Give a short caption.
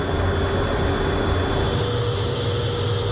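A fighter jet's engines and airflow heard from inside the cockpit: a steady rumble and rush with a thin high whine.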